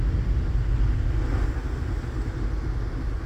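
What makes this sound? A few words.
wind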